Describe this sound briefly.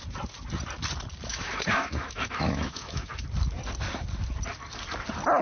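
A German Shepherd and a Boxer play-fighting, vocalizing in short bursts.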